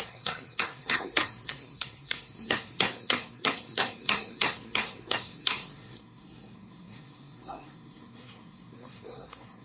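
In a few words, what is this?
hammer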